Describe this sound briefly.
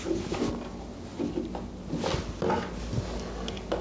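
Handling noise as hands work on a cooler-fan motor and its wiring on a wooden table: a few scattered light knocks and rubs, with a faint low steady background.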